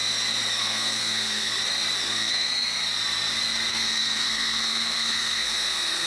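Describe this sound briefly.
E-sky Lama coaxial RC helicopter's small electric motors and rotors whining steadily.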